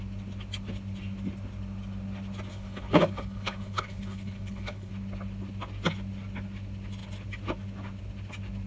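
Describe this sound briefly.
Eating sounds over a steady low hum: a metal spoon clicks against plastic bowls, with scattered mouth and chewing noises.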